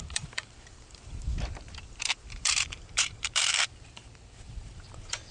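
Scattered clicks and short rattles of a Hatsan Blitz .30 caliber air rifle being handled and readied by hand, with a couple of longer scraping rattles around two and a half to three and a half seconds in.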